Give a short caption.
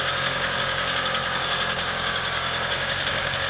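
Case IH Farmall 40B compact tractor's diesel engine idling steadily.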